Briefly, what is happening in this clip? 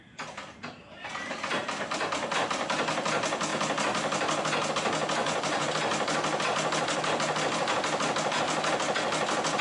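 Black domestic sewing machine running steadily, stitching fabric with a fast, even clatter.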